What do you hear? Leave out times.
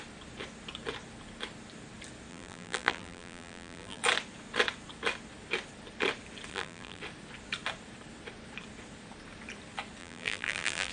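Crunching and chewing of thin, crisp snack sticks, each bite a sharp crack.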